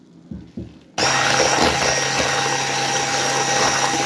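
Electric hand mixer with twin wire beaters switched on about a second in and running steadily at one speed, beating flour into crepe batter in a stainless steel bowl.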